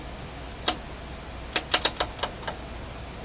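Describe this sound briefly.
Rotary range-selector switch on an AWA F242A distortion and noise meter being turned by hand, clicking through its detents.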